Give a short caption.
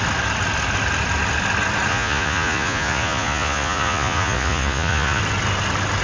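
Ford 6.2 L gas V8 idling steadily, with a rattle that seems to come from one of the accessory-drive pulleys.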